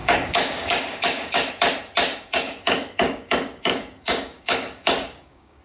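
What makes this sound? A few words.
hammer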